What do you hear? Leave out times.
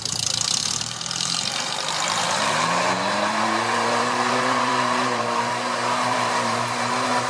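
UAZ off-roader's engine pulling through deep muddy water.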